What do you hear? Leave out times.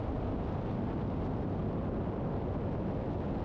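Light single-engine propeller aircraft in flight: the engine and propeller give a steady, even drone under a dense rush of air over the microphone.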